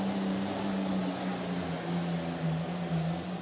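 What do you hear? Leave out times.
Modified diesel pulling tractor at full throttle, dragging a weight-transfer sled down the track. Its engine note holds mostly steady, with two brief dips in pitch.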